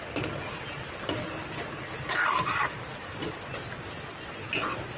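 Steel spatula stirring beef and bottle gourd leaves in a metal wok, with a few sharp clinks against the pan and a longer scrape about two and a half seconds in, over a steady hiss.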